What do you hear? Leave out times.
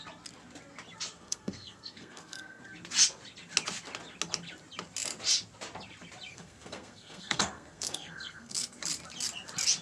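Scattered clicks and light metallic taps of hand tools working on a motorcycle's front brake master cylinder as the brake lever is taken off.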